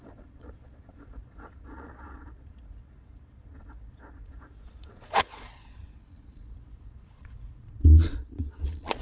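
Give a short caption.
Fairway wood striking a golf ball off turf.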